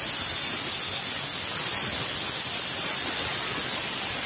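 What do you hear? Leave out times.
Angle grinder with a GRAFF Black Professional diamond-coated steel disc cutting through thin sheet steel.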